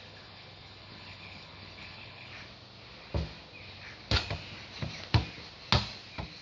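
A football being kicked and bouncing: a quiet few seconds, then about seven sharp thuds in quick succession from about three seconds in.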